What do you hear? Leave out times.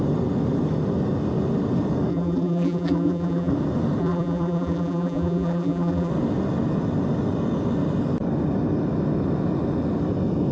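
Propane burner of a small metal-melting furnace running steadily at full flame, heating a crucible of scrap copper to melt it down. A few faint clinks sound over it.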